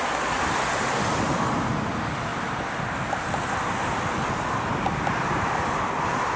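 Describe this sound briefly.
Heavy diesel trucks driving past in street traffic, with engine and tyre noise. There are three separate stretches.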